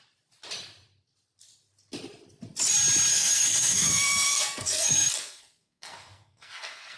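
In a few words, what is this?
cordless drill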